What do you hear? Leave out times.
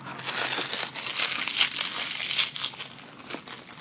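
Soft, close-up clicks of gum chewing.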